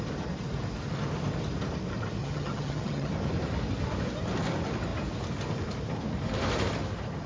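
Snowdon Mountain Railway rack steam locomotive No. 3 'Wyddfa' slowly setting off, with a steady low rumble and hiss of steam. Two louder puffs of exhaust come through, one about halfway and the loudest a little before the end.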